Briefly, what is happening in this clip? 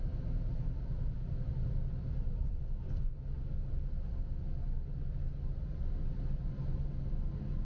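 Steady low rumble of a vehicle driving at speed, engine and road noise heard from inside the cabin.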